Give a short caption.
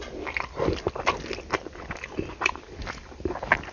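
Close-miked chewing and wet mouth smacks of a man eating rice and curry by hand, with many short sharp clicks and some crunching throughout.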